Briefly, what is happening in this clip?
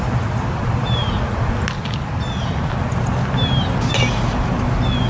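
Outdoor ball-field ambience.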